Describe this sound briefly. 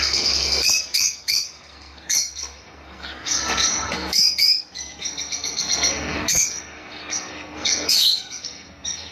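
Lovebirds chirping: a fast, almost unbroken run of sharp, high calls.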